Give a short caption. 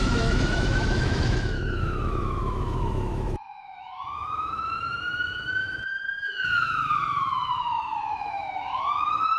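Emergency vehicle siren wailing.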